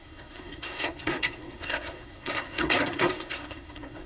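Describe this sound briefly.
Scattered clicks and short metallic clinks of hands handling the metal frame and end-stop wiring of an FLSun QQS-Pro delta 3D printer's tower.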